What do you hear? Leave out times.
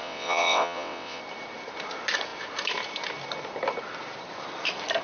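Scattered light clinks and clicks of dogs' feeding bowls and dry kibble being nudged about.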